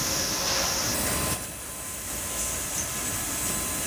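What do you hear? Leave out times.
Automated ultrasonic welding machine running in its production cell: a steady machine hiss with faint steady tones and a few soft clicks.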